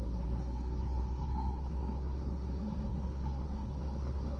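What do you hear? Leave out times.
Cessna 150's four-cylinder Continental O-200 engine and propeller droning steadily at approach power, heard from inside the cockpit.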